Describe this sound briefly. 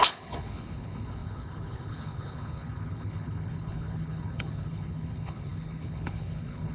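Car-hauler truck's diesel engine idling in a steady low hum, with a few sharp metal knocks from the trailer decks and ramps.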